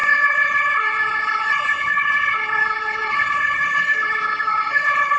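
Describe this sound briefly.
German two-tone fire-brigade sirens (Martinshorn) on several vehicles driving past.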